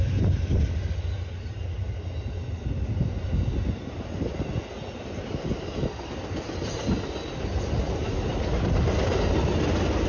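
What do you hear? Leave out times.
Amtrak Silver Meteor passenger train passing at speed.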